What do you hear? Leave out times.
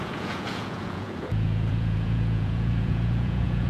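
Pickup truck driving.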